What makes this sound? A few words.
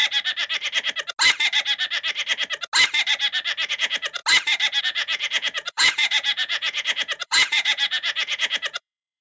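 laughter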